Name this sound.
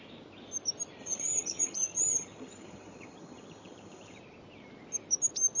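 songbird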